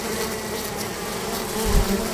Prague, Czech Republic - Pigs and bees
Pigs and bees in Toulcův dvur in Hostivař.
4 August, ~13:00